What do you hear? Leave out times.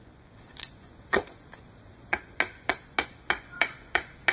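Norlund hatchet chopping down the edge of a thin upright wood slat on a chopping block.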